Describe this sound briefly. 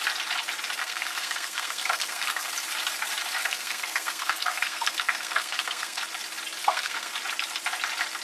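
Hot frying oil sizzling with fine, steady crackling, and a faint steady hum underneath.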